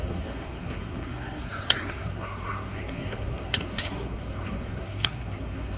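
A metal fork clicking lightly against a ceramic plate a few times while eating, over quiet room tone; the loudest click comes about one and a half seconds in.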